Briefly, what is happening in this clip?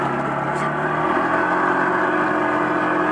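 ATV engine running steadily under load as the quad pushes through deep muddy water.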